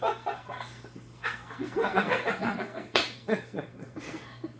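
Small audience laughing and chuckling in irregular bursts, with one sharp smack about three seconds in.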